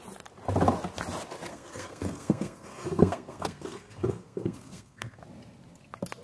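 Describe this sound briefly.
Indistinct low male voice in short stretches.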